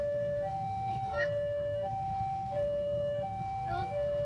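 Level-crossing warning alarm at a railway crossing, sounding a steady two-tone signal: a higher and a lower note swapping about every three-quarters of a second, the warning that a train is approaching and the barriers are down. A few short rising chirps and a low rumble sit underneath.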